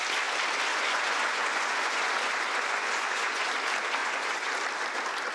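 Audience applauding, steady in level.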